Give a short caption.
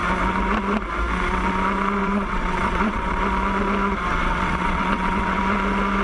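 Shifter kart's two-stroke racing engine at full racing pace, heard from onboard. It is loud throughout, and its pitch climbs and drops again and again as it revs through the gears on the straights and comes down for the corners.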